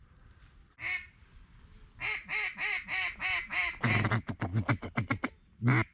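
Mallard duck call blown by a hunter: a single quack, then a string of about seven quacks, then a fast feed chatter of short clucks, and one last quack near the end.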